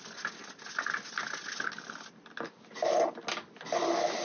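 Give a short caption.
Small brush scrubbing a leather shoe sole clean with degreaser.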